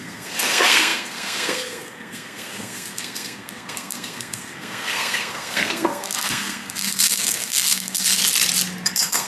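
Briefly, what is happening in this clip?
Plastic piping bags crinkling and rustling as they are handled.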